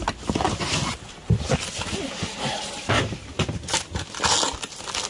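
Papers and packaging rustling and crinkling as a box is rummaged through by hand, with a sharper knock about two and a half seconds in.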